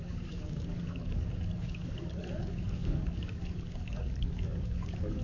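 Water running and trickling, with many small ticks, over a steady low hum.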